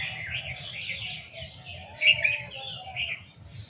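Small birds chirping in short scattered calls, the loudest a little over two seconds in, over a faint low background rumble.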